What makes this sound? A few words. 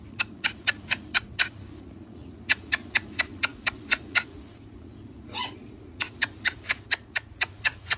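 mouth clicks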